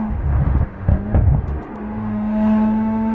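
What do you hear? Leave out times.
Audi RS 4 Avant's biturbo V6 under hard acceleration on a track, rising in pitch and dropping back at each upshift.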